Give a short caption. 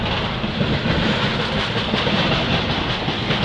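Intermodal freight train's double-stack container cars and trailer flatcars rolling past: a steady rolling noise of steel wheels on rail, with frequent clicks as wheels cross the rail joints.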